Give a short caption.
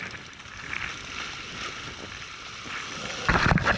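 Spinning reel's drag buzzing steadily as a hooked hiramasa (yellowtail amberjack) runs and strips line.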